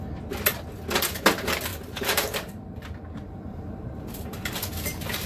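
Clattering knocks and rattles of a metal desktop PC case being lifted by a 3D-printed handle bolted to its top. They come in two bunches, about half a second in and again near the end.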